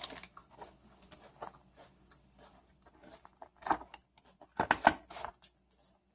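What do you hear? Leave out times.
Paper takeout packaging and plastic wrap rustling and crinkling as they are handled at a table, with scattered knocks and clicks.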